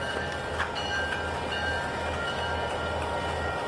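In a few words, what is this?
locomotive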